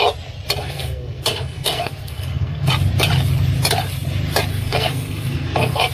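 Stir-frying in a wok: a metal spatula clanking and scraping against the pan a few times a second at an irregular pace, with food sizzling, over a steady low hum. The dish is pickled garlic fried with eggs.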